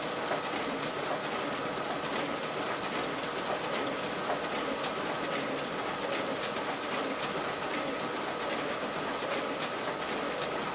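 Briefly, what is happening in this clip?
RISO 9050 high-speed inkjet printer running a 500-page duplex print job: a steady mechanical whir with a high hum and fast, continuous clicking of sheets feeding through.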